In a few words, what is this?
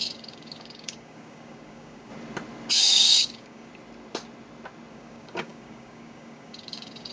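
servo motor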